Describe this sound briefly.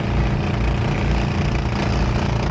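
A loud engine running steadily at constant speed, with a strong low hum.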